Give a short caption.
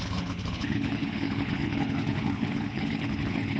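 Turbocharged drag-racing Mustang's engine idling loudly and steadily.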